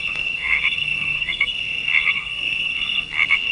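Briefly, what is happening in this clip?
A steady, evenly pulsing high-pitched animal chorus.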